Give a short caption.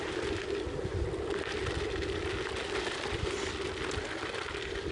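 Mountain bike tyres rolling fast over a gravel forest track: a steady tyre hum with crunching grit, and wind rumbling on the microphone that swells and dips.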